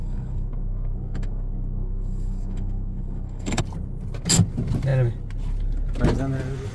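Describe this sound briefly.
Car engine and tyres running steadily at low speed, heard from inside the cabin as a low, even rumble over a rough dirt track, with scattered small knocks and rattles.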